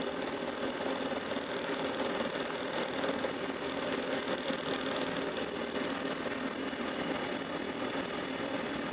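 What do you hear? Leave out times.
Millport Model 2S milling machine with a step-pulley head and two-speed three-phase motor, running steadily while a face mill takes a power-fed cut across a metal block. A constant high-pitched whine sits over the machine noise.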